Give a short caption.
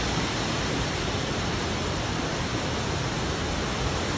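Burney Falls waterfall: a steady rush of water pouring down the cliff into its plunge pool.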